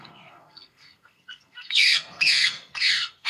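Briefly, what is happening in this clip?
Rose-ringed parakeets giving rapid, rhythmic feeding or begging calls during formula feeding.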